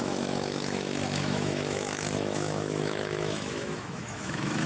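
A motor vehicle engine humming steadily in street traffic, fading about four seconds in.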